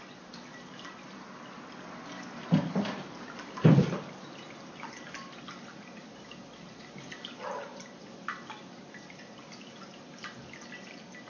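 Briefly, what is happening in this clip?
Scattered soft thumps and knocks as two F2 Savannah cats jump, land and grapple on a carpeted cat tree and tile floor, over quiet room tone.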